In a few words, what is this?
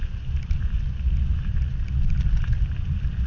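wind noise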